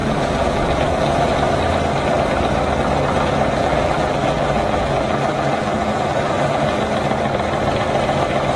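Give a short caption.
Small homemade single-cylinder steam engine running fast and steadily with a rapid, even chuff and clatter.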